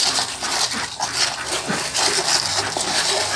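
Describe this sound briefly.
Newborn pitbull puppies nursing.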